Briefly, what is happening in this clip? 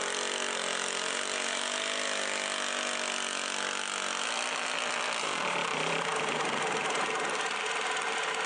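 Super stock garden tractor's engine running hard under load as it drags a weight-transfer sled, loud and steady, its pitch wavering.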